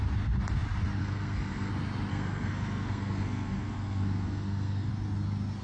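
One sharp click about a second in: a putter striking a golf ball. It plays over a steady low hum.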